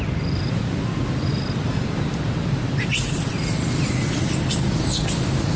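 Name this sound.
animal calls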